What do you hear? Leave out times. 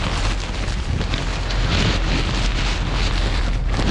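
Wind buffeting the microphone: a steady rushing noise over a low rumble.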